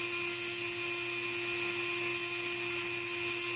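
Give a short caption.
Dremel rotary tool with a small abrasive grinding stone running at a steady high-pitched whine while it grinds down the top of an airsoft rifle's magazine latch. A hissing grind rides over the whine and shifts as the stone works the part.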